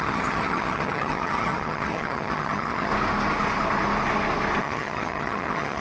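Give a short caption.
CAT 14G motor grader's diesel engine running under load while its blade pushes crushed gravel, with a steady rush of gravel rolling and scraping along the moldboard.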